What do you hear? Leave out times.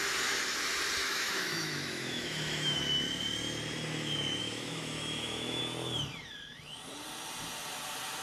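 Electric snowblower running steadily.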